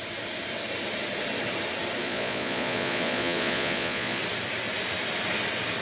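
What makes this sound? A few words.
ducted fan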